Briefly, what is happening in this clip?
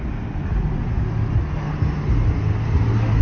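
Road traffic: a steady low engine rumble from vehicles running and passing.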